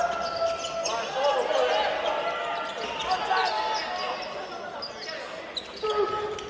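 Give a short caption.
Basketball being dribbled on a hardwood gym floor while players and benches call out, their voices echoing in the hall.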